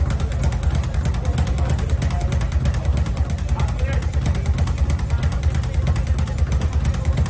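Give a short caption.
Speed bag being punched at high speed, rebounding off its wooden platform in a steady, very fast drumming rattle that keeps up without a pause.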